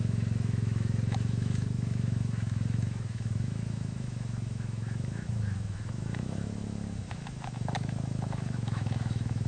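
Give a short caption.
A small engine running steadily, with its speed changing briefly a few times.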